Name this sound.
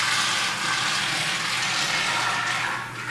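hiss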